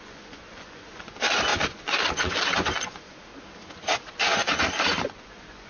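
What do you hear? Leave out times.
Cordless drill driving wood screws through a steel lathe faceplate into a wood blank: two bursts of rapid, gritty scraping as each screw turns into the wood.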